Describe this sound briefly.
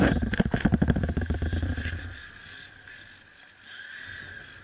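Motor and propeller of a radio-controlled Cessna 182 model airplane running with a steady high whine.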